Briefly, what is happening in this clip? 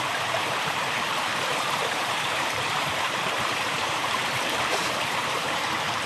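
Shallow river water running over stones: a steady babble.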